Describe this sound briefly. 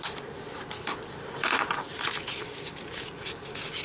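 Scored designer paper being folded by hand into an accordion fold.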